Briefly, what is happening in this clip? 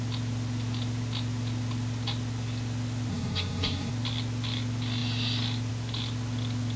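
Sparse, irregular light clicks from a computer keyboard and mouse being worked, over a steady low hum.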